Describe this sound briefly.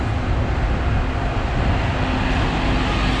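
City street traffic with buses passing: engines running and tyres on the road.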